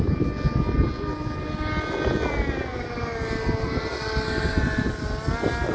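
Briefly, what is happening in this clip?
Brushless electric motor and 16x10 three-blade propeller of a 1/3-scale radio-controlled Aerosport 103 ultralight flying overhead.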